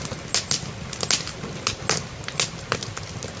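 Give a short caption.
Wood stove fire crackling: scattered, irregular sharp pops and snaps.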